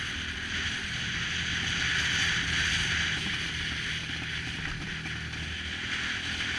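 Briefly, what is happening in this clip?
Motorcycle engine running steadily on the move, with wind rushing over the microphone.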